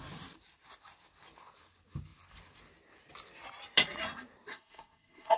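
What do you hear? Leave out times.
A cloth being rubbed and scrubbed over the rusty steel blades of old giant scissors, in repeated back-and-forth strokes, with a few sharp clacks of the metal against the stone tabletop.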